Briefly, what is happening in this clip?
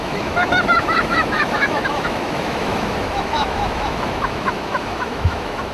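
Sea surf washing onto a beach, with water splashing as a person in snorkel gear wades in and flops into the shallows.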